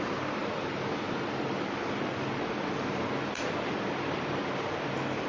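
Steady rushing hiss with a faint low hum, and one light metallic click about three and a half seconds in, from the slotted steel spatula against the steel mixing bowl.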